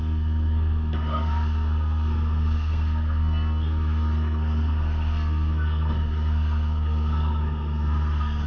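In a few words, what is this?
boat motor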